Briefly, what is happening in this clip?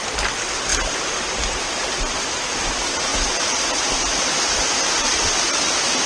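Small mountain stream cascading over rocks and small waterfalls: a steady rushing of water.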